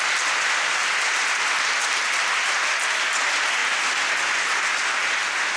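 Audience applauding steadily after a lecture, easing off slightly near the end.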